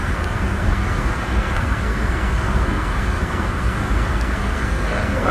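Steady low room noise, a rumble with a soft hiss, and no distinct events. Near the end comes a brief voiced sound.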